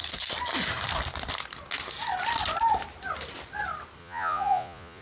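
A foil trading-card booster pack crinkling and tearing open, then, near the middle, several short swooping bird calls.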